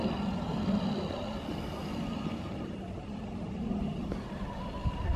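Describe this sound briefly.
Electric motor and gearing of a Traxxas TRX-4 Sport RC crawler whining steadily as it drives over rough ground, with a low rumble and a couple of short knocks.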